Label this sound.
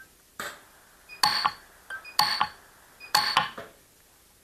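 micro welder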